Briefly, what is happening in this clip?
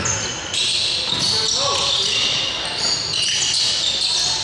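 Basketball being dribbled on a hardwood gym floor while sneakers squeak in many short high-pitched chirps as players cut and stop.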